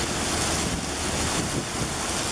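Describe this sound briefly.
Heavy rain pouring down in a windy storm, a steady rushing hiss, with gusts buffeting the microphone in a low rumble.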